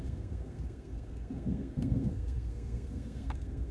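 Steady low rumble of a moving passenger train, heard from inside the carriage, with a couple of faint clicks.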